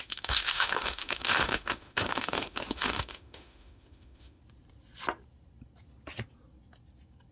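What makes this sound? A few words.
booster pack wrapper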